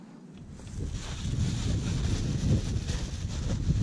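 A few faint clicks, then from about half a second in, wind buffeting the camera microphone: a gusty rumble with a hiss over it that grows louder.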